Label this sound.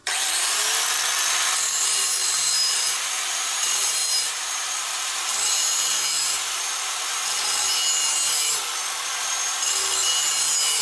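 angle grinder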